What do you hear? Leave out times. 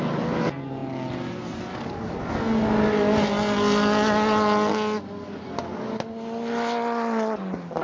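Ford Escort race car's inline four-cylinder Pinto engine with a Cosworth head and 48 mm Dellorto carbs, run hard on track: the engine note climbs through the revs and falls back at gear changes and lifts. It comes in several spliced clips, with sudden jumps in sound where one clip cuts to the next.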